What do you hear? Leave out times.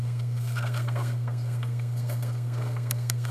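A steady low hum throughout.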